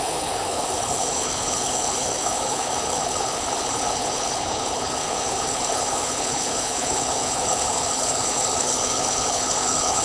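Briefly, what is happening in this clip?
Lathe spinning a cast-resin turning blank while a hand-held turning tool cuts into it, throwing off resin shavings, over a steady machine noise with a few constant whines.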